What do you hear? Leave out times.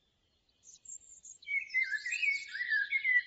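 A small songbird singing.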